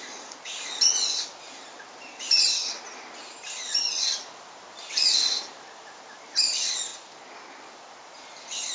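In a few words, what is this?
owl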